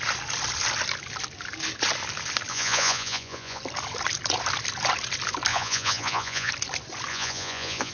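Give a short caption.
Wet sand-cement chunks crumbled by hand in a tub of water: irregular gritty crunching and crackling, with splashing and grit trickling and pouring into the water.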